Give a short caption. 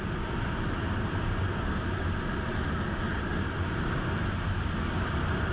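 Wind rushing over an action camera's microphone during a fast snowboard descent, mixed with the board scraping over groomed snow.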